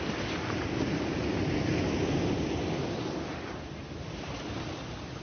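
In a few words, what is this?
ocean waves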